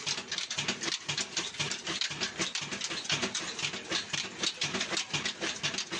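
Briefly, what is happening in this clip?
Old desi Ruston-type stationary diesel engine running steadily, its large flywheel turning a flat drive belt, with a rapid, even clatter.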